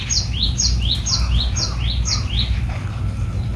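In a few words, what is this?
bird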